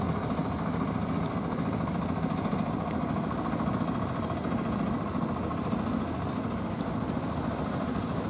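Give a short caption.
Engine of an outrigger fishing boat running steadily as the boat motors in toward shore, a low hum with no change in speed.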